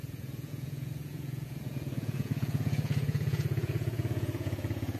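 A small engine running with a low, rapid pulsing, growing louder to a peak about halfway and easing off again, as a vehicle passing by.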